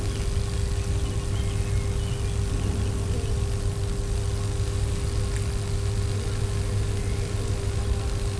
Courcelles, Belgique - Worrisome power station
Worrisome sound of a power station. Surprise at 2:40 mn, and apocalypse beginning at 3:43 mn !
Courcelles, Belgium, 3 June 2018, ~14:00